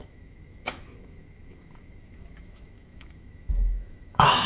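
Close-miked eating sounds: a single sharp click about a second in, a soft low thump later, then a loud breathy rush near the end that fades away.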